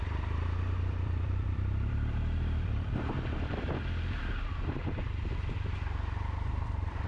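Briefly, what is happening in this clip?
Triumph Tiger 1200 motorcycle being ridden: its three-cylinder engine runs under a steady low rumble, and the engine note rises and falls a few times as it speeds up and slows.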